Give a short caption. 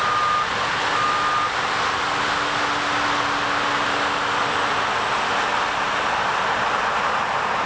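New Holland CR10.90 combine harvester on crawler tracks running steadily while cutting and threshing grain: a dense, unbroken machine noise.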